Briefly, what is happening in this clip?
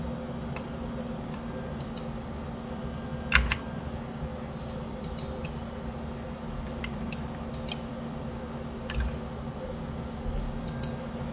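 Computer keyboard and mouse clicks, scattered and often in quick pairs.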